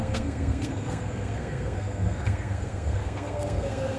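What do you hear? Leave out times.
Steady low rumble, with faint distant voices and a few light clicks.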